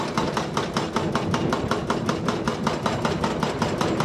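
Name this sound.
hydraulic breaker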